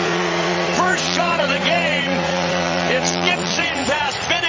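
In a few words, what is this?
goal horn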